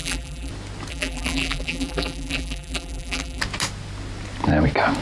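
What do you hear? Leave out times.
Small metallic clicks and scrapes of a pick tool being worked in the keyway of a small dimple-keyed TSA padlock, an attempt to rake it open. The clicks come irregularly throughout.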